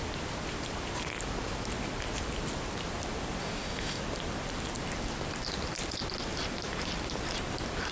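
A cat chewing raw lamb liver: faint, wet chewing with small clicks of teeth on the meat. There is one louder click a little under one and a half seconds in and a quick run of sharper ones around five and a half to six and a half seconds in.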